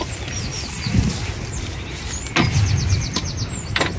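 A sharp knock about two and a half seconds in, over a low rumble and a few faint high chirps.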